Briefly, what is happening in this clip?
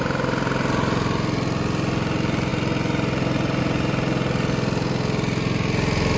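Denyo GAW155ES engine welder-generator running steadily on its single-cylinder Yamaha MZ300 296 cc petrol engine, with an even, unchanging pitch.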